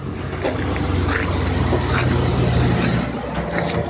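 A steady low drone of a motor, with a few faint scuffs.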